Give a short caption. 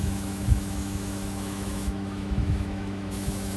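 Airbrush spraying thinned acrylic paint.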